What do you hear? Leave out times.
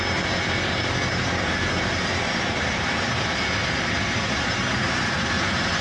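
Boeing 747 Classic's four turbofan engines running, a broad rush with steady high whining tones, growing gradually louder.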